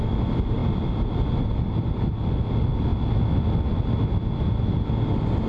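Triumph Street Triple's inline three-cylinder engine running at a steady cruise, mixed with wind rush on the microphone.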